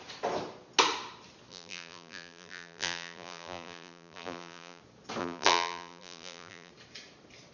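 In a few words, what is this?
egg cracking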